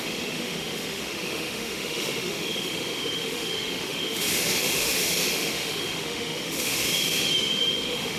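Heavy overhead crane machinery running with a steady low rumble. A thin high squeal comes and goes through it and is strongest about seven and a half seconds in, with bursts of hiss around five and seven seconds.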